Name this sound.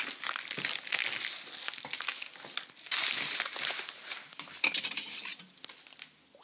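package wrapping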